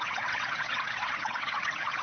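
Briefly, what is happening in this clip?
Gentle stream flowing and trickling.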